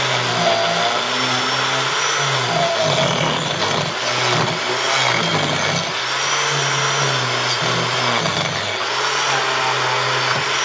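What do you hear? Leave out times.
Hand-held electric power tool cutting into a wooden log. The motor's whine rises and falls as the load changes.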